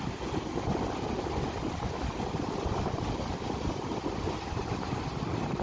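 Wind buffeting the microphone in uneven, gusty low rumbles, with the wash of small waves on the shore underneath.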